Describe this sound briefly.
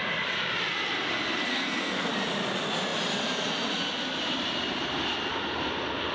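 Jet aircraft engines passing overhead, a loud steady rushing roar with a faint high whine.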